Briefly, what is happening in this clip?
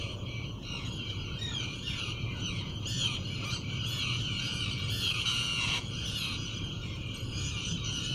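Dense, continuous chatter of many seabirds calling in the colony outside a puffin nesting burrow, over a low steady rumble.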